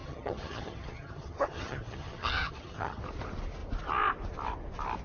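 A series of about nine short animal calls, sharp and separate, the loudest about two and a half and four seconds in, from the wolf pack and ravens at a carcass.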